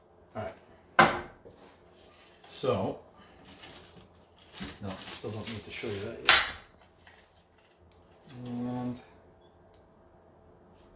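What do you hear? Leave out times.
Hands handling a plastic baseboard-heater thermostat and its wires at a wall electrical box: scattered clicks, rattles and scrapes of plastic and wire.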